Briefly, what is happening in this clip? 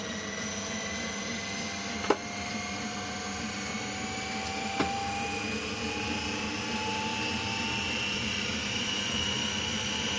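Big 6 kW DC motor running on rectified variac power, its whine rising slowly in pitch as it picks up speed, over a steady low hum.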